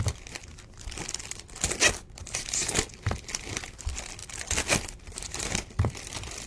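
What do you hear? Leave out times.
Wrappers of 2015 Topps Valor Football trading-card packs crinkling and tearing as the packs are opened, an irregular run of crackles.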